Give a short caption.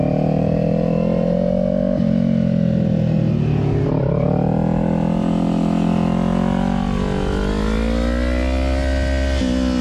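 Kawasaki Ninja 400's parallel-twin engine running on track, heard from on the bike.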